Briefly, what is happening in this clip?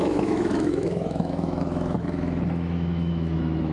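Historic rally car's engine running hard along the road.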